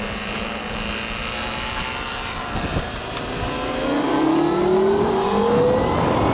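Electric dirt bike's QS138 mid-drive hub-style motor whining under throttle. It runs at a steady low pitch at first, then rises steadily in pitch and gets louder from about halfway through as the bike accelerates. Heavy wind rush sits underneath.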